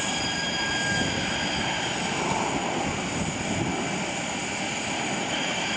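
Aircraft turbine noise running steadily: a broad rumble with several thin, steady high whining tones over it.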